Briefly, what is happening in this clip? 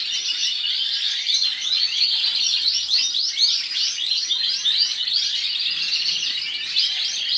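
Many caged canaries chirping and singing at once: a continuous chorus of rapid, high twittering and warbling, with no single bird standing out.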